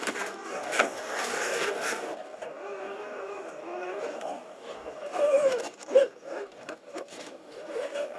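RC4WD Trail Finder 2 scale rock crawler climbing sandstone: its tyres and chassis scrape and rub on the rock in irregular bursts, with faint voices in the background.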